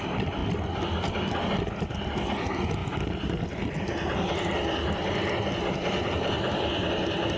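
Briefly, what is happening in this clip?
LGB G-scale model train of a Saxon IV K narrow-gauge steam locomotive rolling steadily along garden-railway track, heard close up from a camera riding on the train: a continuous rumbling clatter of small wheels on the rails.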